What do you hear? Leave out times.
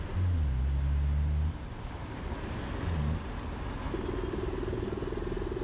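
City street traffic and the rush of riding on an electric scooter, a steady noisy background. Three louder low rumbles stand out.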